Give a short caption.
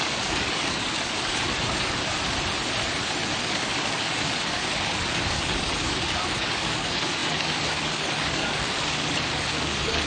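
Heavy rain falling steadily in a hailstorm, a dense, even hiss of drops on roofs and ground.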